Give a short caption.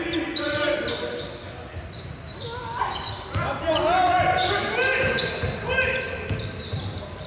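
Indoor basketball game in a large sports hall: players calling out to each other on court, with a basketball being dribbled on the hardwood floor.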